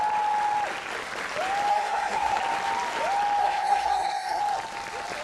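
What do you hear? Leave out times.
Theatre audience and cast applauding.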